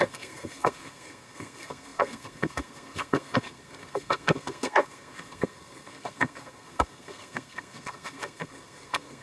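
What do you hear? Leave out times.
Irregular light taps and knocks of bagel dough being divided and weighed: a plastic dough scraper on the worktop, and dough pieces set down on and lifted off a stainless-steel kitchen scale.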